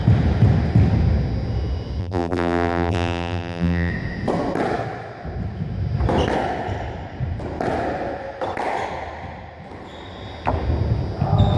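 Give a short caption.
Squash rally.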